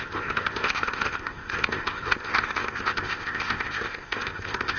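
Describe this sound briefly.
Hurricane-driven rain and wind lashing a vehicle's windshield and body, heard from inside the vehicle: a loud, dense hiss full of sharp spatters.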